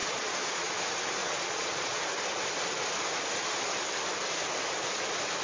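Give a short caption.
Whitewater river rapids rushing steadily, a continuous hiss of fast-flowing water.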